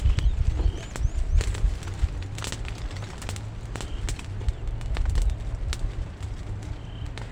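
Irregular sharp snaps and clicks of twigs being cut and broken by hand among bushes, a few to a second or so apart, with short bird chirps in the background.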